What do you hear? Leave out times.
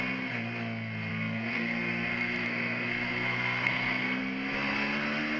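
Suzuki SV650S's 645 cc V-twin engine under hard use on track, its pitch climbing as it accelerates and dropping sharply several times as the rider shuts off and changes down for corners.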